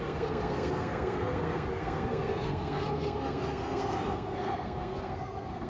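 Turbine-powered unlimited hydroplanes racing past at full speed: a steady whining drone with a rushing noise behind it, fading a little toward the end.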